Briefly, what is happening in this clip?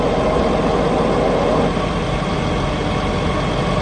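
Diesel engine of a CAT PM-102K asphalt milling machine running steadily at high revs.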